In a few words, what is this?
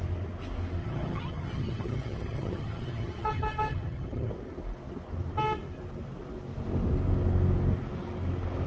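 car horn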